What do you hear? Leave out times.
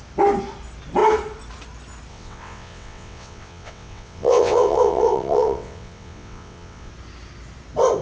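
An animal calling outdoors: short loud calls, first in two pairs.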